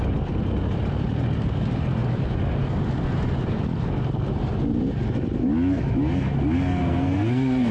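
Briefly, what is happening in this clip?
Husqvarna enduro motorcycle engine under hard throttle on a dirt trail, its pitch repeatedly climbing and dropping back as the rider accelerates and shifts, with steadier stretches in between.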